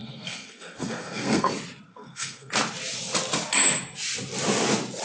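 Cardboard box and plastic packaging being handled and rummaged through: irregular rustling and scraping, with a sharp click about three and a half seconds in.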